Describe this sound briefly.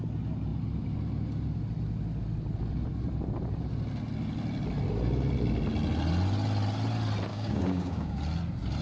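Off-road 4x4's engine running steadily at low revs.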